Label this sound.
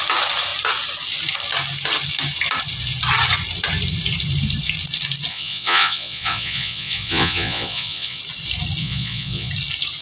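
frying onions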